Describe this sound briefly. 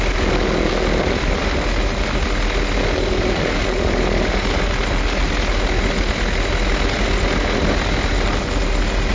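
Tour helicopter in flight with its doors off: loud, steady rotor and engine noise mixed with wind rushing through the open cabin.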